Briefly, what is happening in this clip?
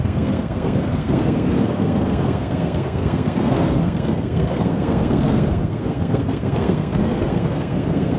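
Strong wind buffeting the microphone: a steady noise, heaviest in the low range, with no other sound standing out.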